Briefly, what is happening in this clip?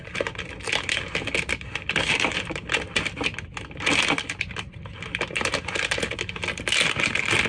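Clear plastic bag crinkling as it is handled and opened, with light clicks of the small aluminium bit-holder pieces knocking together inside.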